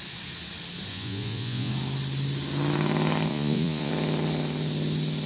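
Diesel locomotive engine at the rear of a departing freight train, throttling up: its low drone grows louder and rises slightly in pitch about a second in, then holds steady, over a steady hiss.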